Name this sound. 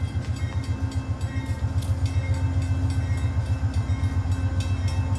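diesel locomotive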